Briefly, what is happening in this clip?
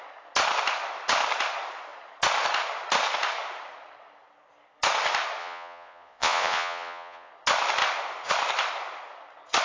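Target shooting.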